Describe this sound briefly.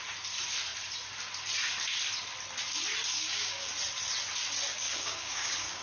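A garden hose spraying water onto a motor scooter's bodywork, a hissing splash that swells and eases as the stream is moved over it.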